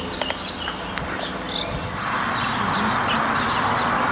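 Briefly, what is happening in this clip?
Small birds chirping and twittering in trees over a steady rushing background noise.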